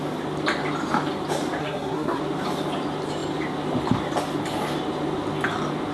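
A French bulldog puppy nosing at a tennis ball on carpet: short, scattered sniffs and scuffs over a steady background hum.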